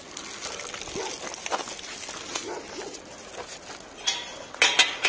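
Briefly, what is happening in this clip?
Footsteps and scuffing on dry dirt as someone walks among dogs.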